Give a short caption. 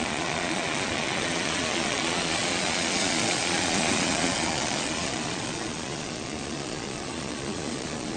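Sea surf.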